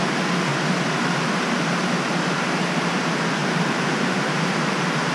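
Steady rushing of water flowing into a fish-hatchery fry trough, an even hiss with no breaks.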